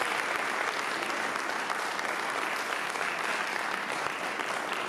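Audience applauding: many hands clapping together in a steady, even patter.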